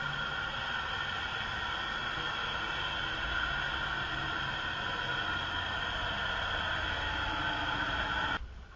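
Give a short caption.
Underwater noise of the passing freighter CSL Laurentien: a steady, grinding hiss over a low hum, which the uploader puts down to a bad bearing.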